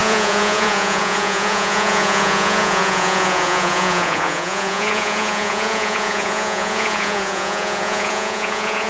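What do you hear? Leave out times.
DJI Mavic Pro quadcopter's four propellers whining steadily in flight, heard up close from a camera mounted on the drone itself.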